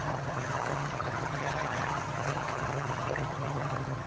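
Small choppy waves lapping and splashing against a weathered wooden bulkhead, over a steady low hum.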